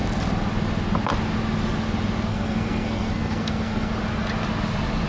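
Wire cutters snipping once through electrical wiring, a sharp click about a second in, over a steady low hum.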